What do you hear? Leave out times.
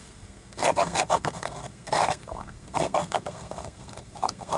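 Pilot Falcon 14K gold soft extra-fine fountain pen nib scratching across paper as it writes, in irregular bursts of short strokes with brief pauses between words.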